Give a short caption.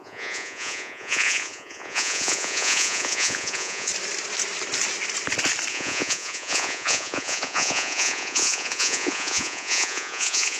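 Rustling and crackling of leaves and branches with footsteps on dry leaf litter, a busy spread of small clicks and crunches.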